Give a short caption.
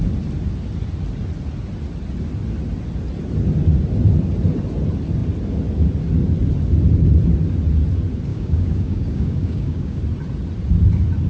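Rolling thunder.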